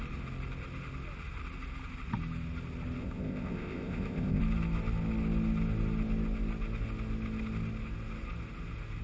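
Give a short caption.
Motorboat engine of a small inflatable boat running under way, its note shifting up and down a few times.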